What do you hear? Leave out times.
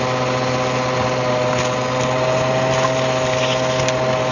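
Vacuum cleaner motor running with a steady whine.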